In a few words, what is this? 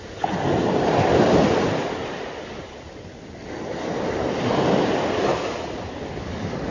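ocean waves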